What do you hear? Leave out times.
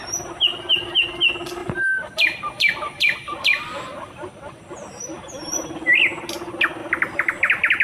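Birds chirping: short high chirps, quick runs of chirps and fast trills.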